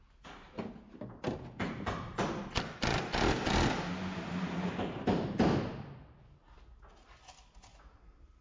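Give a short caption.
Pneumatic rivet gun driving solid rivets into the aluminium sheet of a STOL leading-edge cuff: a run of sharp knocks.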